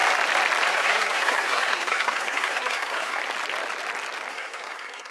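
Crowd applauding, a dense patter of many hands clapping that fades out steadily to silence.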